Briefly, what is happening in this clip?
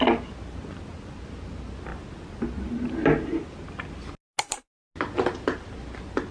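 Knife and fork clinking and scraping against a plate as an open sandwich is cut, in a few short sharp taps. After a brief break, clicks and handling noise from a clear plastic yogurt tub being picked up and held.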